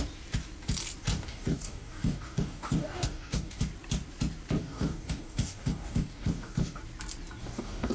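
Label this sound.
leaf stripping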